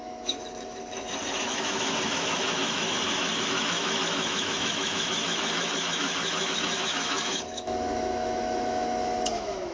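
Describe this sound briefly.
Drilling machine running.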